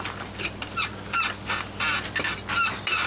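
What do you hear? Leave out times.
Woven willow rods of a crab pot clicking and creaking in quick, irregular crackles as the basketwork is handled and worked loose from its stand. A hen clucks now and then.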